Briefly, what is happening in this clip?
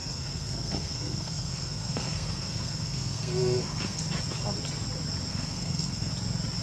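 Steady high-pitched insect chorus in forest undergrowth, two even shrill tones held throughout, over a low steady hum.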